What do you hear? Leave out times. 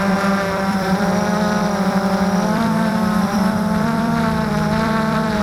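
Blade 350QX quadcopter's four brushless motors and propellers whining, heard close up from the onboard camera, several tones rising and falling together as the motors change speed in flight.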